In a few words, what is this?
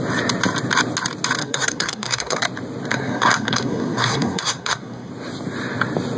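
handling noise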